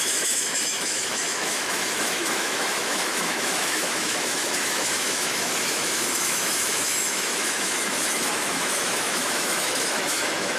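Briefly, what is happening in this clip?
Freight train wagons rolling past close by, a loud steady clatter of steel wheels on the rails that does not let up.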